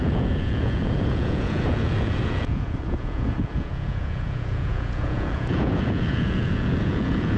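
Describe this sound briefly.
Wind buffeting the microphone of a camera moving at cycling speed alongside road bikes: a steady loud rumble, with a thin high tone over parts of it.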